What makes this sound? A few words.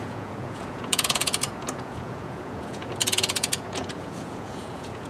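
ratchet wrench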